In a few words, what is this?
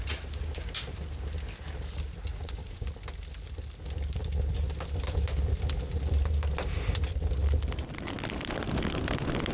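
fire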